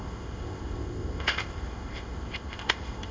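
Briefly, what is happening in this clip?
A few faint clicks and taps of tarot cards being handled and laid down on a cloth-covered table, over a low steady hum.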